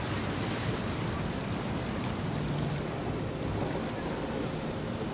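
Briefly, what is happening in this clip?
Steady sea surf and wind noise.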